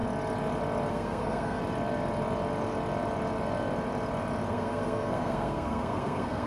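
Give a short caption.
Engine of the boat towing the engineless sailboat, running steadily at a constant speed with an even drone.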